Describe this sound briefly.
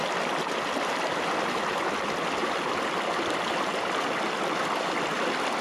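Shallow river running over rocks and through a small riffle.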